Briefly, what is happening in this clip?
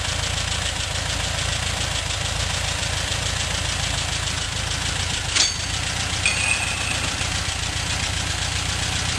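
Air-cooled engine idling steadily while its fan belt is levered onto the generator pulley with a screwdriver.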